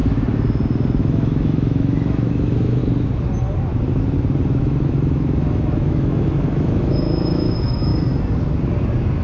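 Steady low rumble of a motorcycle's running engine mixed with the surrounding traffic of a busy intersection, with vehicles idling and passing close by.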